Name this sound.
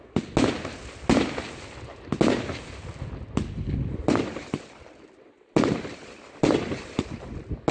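fireworks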